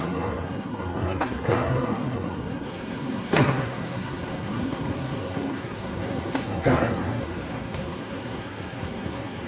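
A palletizing gripper handling metal paint pails over a steady machine hum, with four sharp metal clanks and knocks. The clanks are spaced a couple of seconds apart, the loudest about a third and two-thirds of the way through.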